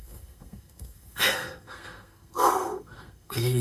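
A man breathing hard while doing push-ups: two loud, breathy exhales, about one and a half seconds in and again about a second later.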